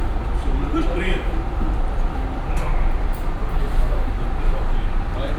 Funchal, Rodoeste bus terminal - drivers talking
(binaural) bus drivers talking before taking off towards their destination. their buses idling behind them.
Funchal, Portugal, 8 May 2015